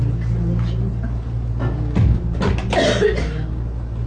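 A sharp knock a little over two seconds in, then a short burst of noise about a second later, over a steady low hum.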